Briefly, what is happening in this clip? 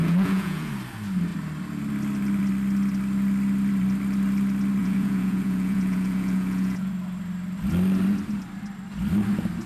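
Porsche 911 GT3's naturally aspirated flat-six, breathing through an Akrapovič slip-on muffler, being revved.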